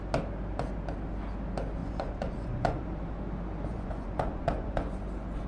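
Marker pen writing on a whiteboard: a string of short, faint, irregularly spaced scratches and taps as handwritten words are put down.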